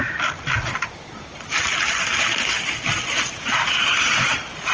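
Paper and plastic packaging rustling and crinkling as it is handled. There are a few short bursts at first, then a longer stretch of rustling in the middle and another brief burst near the end.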